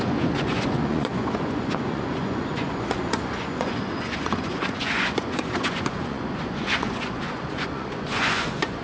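Tennis rally: sharp pops of rackets striking the ball, the loudest about a second in, with players' footsteps and a couple of longer shoe scuffs on the court.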